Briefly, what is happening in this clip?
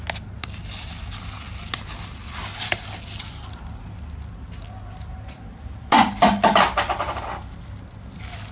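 Slime being squished and pressed by hand in a clear plastic tub: scattered soft clicks and crackles.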